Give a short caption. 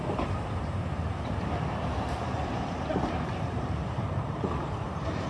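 Open wagons of a heritage train rolling slowly past a station platform.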